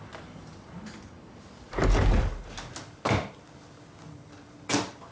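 A door banging open with a heavy, low thud about one and a half seconds in, followed by three single sharp thuds spread over the next few seconds.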